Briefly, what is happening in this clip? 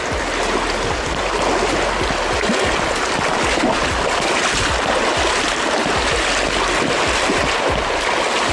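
Flowing river water rushing steadily.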